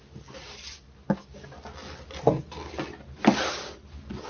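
A Louis Vuitton box being opened by hand: a few light knocks and taps of the box and lid, then rustling of the packaging for a second or so, about three and a half seconds in.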